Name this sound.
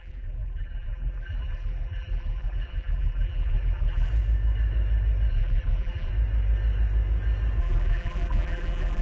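freight train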